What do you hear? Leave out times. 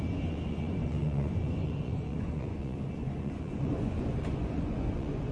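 Shinkansen bullet train running at speed, heard from inside the cars: a loud, steady low rumble and rush.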